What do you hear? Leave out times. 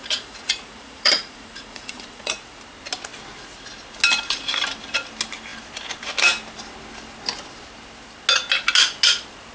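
Light clicks and clinks of an aluminium Noctua NA-HC3 heatsink cover and its colour inlays being handled and fitted by hand.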